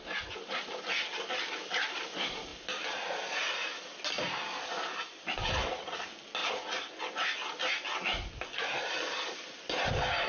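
A metal spoon stirring and scraping through scrambled eggs in a frying pan, in repeated irregular strokes, over a steady frying sizzle.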